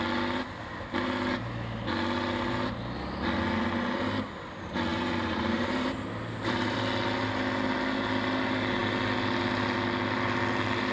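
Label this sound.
truck engine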